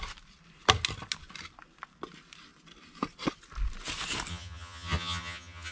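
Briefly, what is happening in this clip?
Hatchet splitting firewood into kindling: repeated sharp knocks of the blade into the wood, with the wood cracking apart and split pieces clattering.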